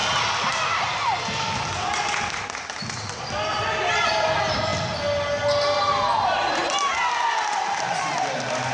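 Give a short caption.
Basketball game in a gym: the ball bouncing on the hardwood floor and sneakers squeaking as players run, over continuous crowd chatter and shouts.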